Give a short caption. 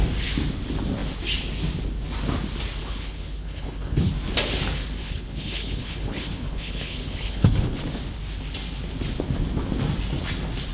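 Bare feet shuffling and sliding on tatami mats during aikido practice, with irregular thumps of partners falling onto the mats and the rustle of training uniforms, echoing in a large hall.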